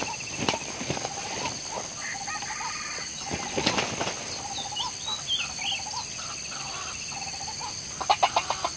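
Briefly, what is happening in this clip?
Red junglefowl roosters fighting: bursts of wing flapping and short clucking calls, over a steady high insect drone.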